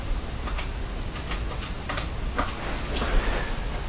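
Button presses on a handheld graphing calculator: a run of small, irregular plastic key clicks, several in quick succession, followed by a short rustle near the end.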